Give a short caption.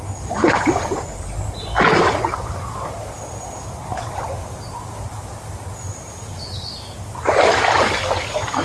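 River water splashing as a smouldering log stove is dunked to put it out.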